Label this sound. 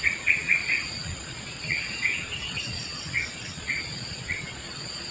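insects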